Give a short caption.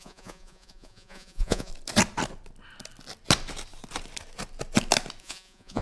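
A Chris Reeve Umnumzaan folding knife slits the packing tape along the seams of a cardboard box, with tearing, scraping and small knocks as the box is handled and its flaps are opened.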